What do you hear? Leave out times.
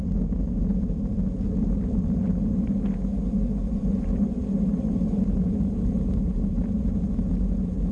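Steady wind rumble on the microphone of a camera riding along on a bicycle at race speed, mixed with tyre and road noise.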